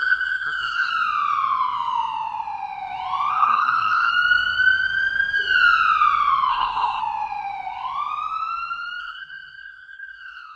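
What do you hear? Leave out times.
A siren wailing.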